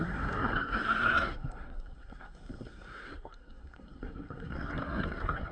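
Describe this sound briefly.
Scuba diver breathing through a regulator underwater.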